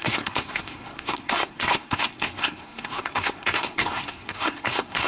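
A deck of hand-painted, laminated oracle cards being shuffled by hand: a steady run of quick, irregular card slaps and riffling rustles.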